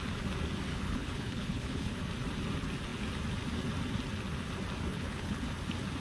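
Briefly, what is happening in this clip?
Soda Springs Geyser, a cold-water geyser driven by carbon dioxide, erupting: a steady rush of jetting water and falling spray.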